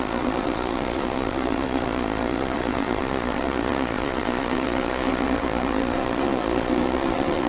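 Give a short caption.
American Pacemaker engine lathe running, spinning a long finished steel gearbox shaft in its chuck: a steady mechanical hum with several held tones from the drive.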